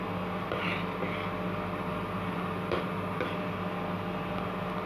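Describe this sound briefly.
A spoon in a bowl of thick ice cream mixture knocking against the bowl a few times.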